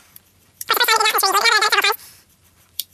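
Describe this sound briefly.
Squeaking as the threaded top of a Benjamin ReCharge compressor's filter cylinder is twisted off by hand.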